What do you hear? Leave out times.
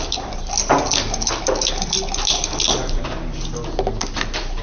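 A flurry of sharp clicks from backgammon dice and checkers knocking on the board.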